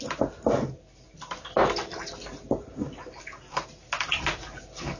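Paintbrush being swished and rinsed in a cup of water: small splashes and drips with light taps, and one sharp knock a little under two seconds in.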